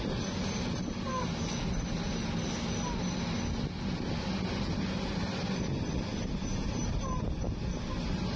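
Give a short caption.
Heavy road vehicle's engine running with a steady low rumble, a few faint short chirps sounding over it.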